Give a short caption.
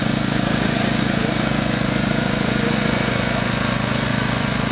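Engine-driven hydraulic power unit for rescue tools running steadily, feeding a hydraulic tool that is working on a car body.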